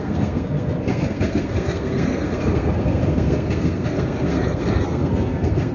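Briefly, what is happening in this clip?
A tram runs past close by on street rails, a dense rumble of wheels on track and running gear.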